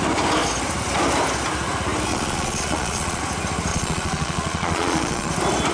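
Hydraulic excavator's diesel engine running steadily with a fast even beat as its bucket breaks into a masonry wall, with rubble crumbling under it.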